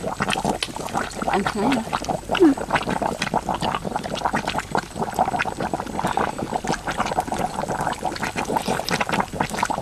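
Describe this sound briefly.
Boiled eggs being peeled and eaten by hand, with small cracks and clicks throughout.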